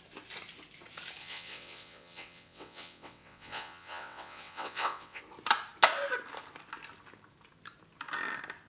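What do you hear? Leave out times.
Close-miked chewing of McDonald's french fries with wet mouth smacking.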